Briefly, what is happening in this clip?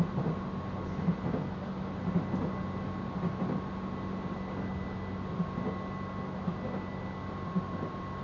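Inside a Tobu 8000 series electric train car: a steady electrical hum from the car's equipment over a low rumble.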